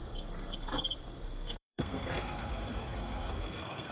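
Crickets and other insects chirping: a steady high-pitched drone with short repeated chirps. It is broken by a brief drop to silence just before two seconds in, after which the chirps come back higher in pitch.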